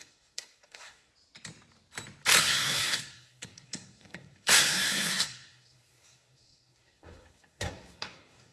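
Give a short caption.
Cordless power driver running in several short bursts as it backs 10 mm bolts out of a motorcycle cylinder head, with small knocks and clinks of bolts and tools between runs.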